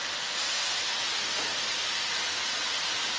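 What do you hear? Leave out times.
Burgsmüller L5.4 thread whirling head cutting a screw element: a loud, steady hissing rush of the machining.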